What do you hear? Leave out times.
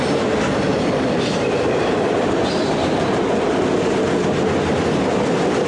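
Long freight train of autorack cars rolling past close by: a loud, steady rolling noise of wheels on rail. Short high-pitched metal squeals come and go several times over it.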